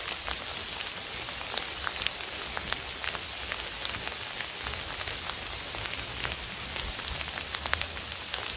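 Light rain falling on forest foliage: a faint, steady hiss with many separate drops ticking sharply at irregular moments.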